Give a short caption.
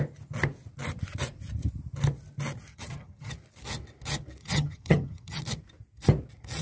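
Cleaver slicing and mincing fresh lemongrass stalks on a wooden chopping board.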